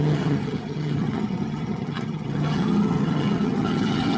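GAZ-66 truck engine running under load as the truck crawls through deep mud. The engine note drops about a second in and picks up again a little past halfway.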